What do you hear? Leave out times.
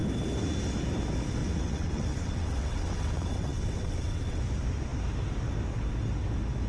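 Diesel locomotives of a Montana Rail Link maintenance-of-way train running past: a steady, loud rumble with a thin high whine above it.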